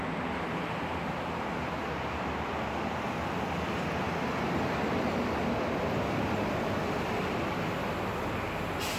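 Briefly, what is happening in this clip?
Steady city road traffic noise, a continuous rumble and hiss without pauses.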